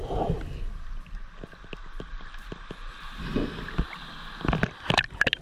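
Water sloshing and gurgling against a diving action camera at or under the sea surface, with many small clicks and a few sharper, louder crackling sounds near the end.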